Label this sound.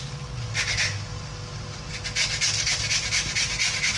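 grater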